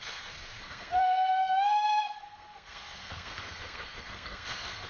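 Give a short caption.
Steam locomotive standing in steam.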